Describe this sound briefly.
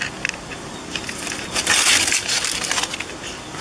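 Dry dead leaves and flower debris crackling and rustling as a hand grabs and crushes them off potted plants.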